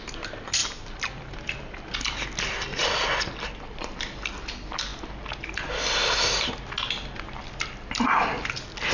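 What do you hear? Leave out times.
Close-up chewing and mouth sounds of people eating pork curry and rice by hand, with many small clicks and taps of fingers and food on steel plates.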